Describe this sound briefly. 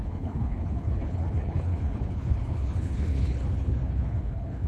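Road traffic on a cobblestone street: cars and a van driving past, with a steady low rumble throughout.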